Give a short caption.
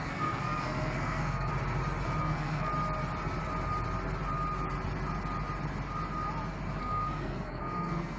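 Lonking wheel loader's reversing alarm beeping at an even pace over its diesel engine running, the engine pitch rising and falling a few times as the machine manoeuvres.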